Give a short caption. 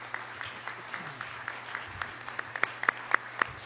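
Audience applauding.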